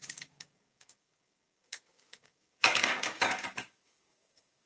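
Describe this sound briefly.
Paper crinkling and being handled.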